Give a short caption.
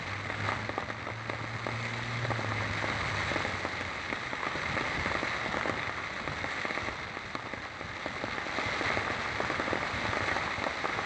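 Fireworks going off in a dense, unbroken crackle of many small bursts, kept up at an even loudness throughout.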